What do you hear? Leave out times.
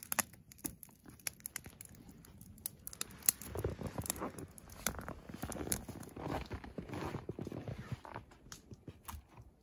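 Wood fire crackling and popping in a steel fire barrel, irregular sharp snaps throughout, mixed with footsteps crunching in snow.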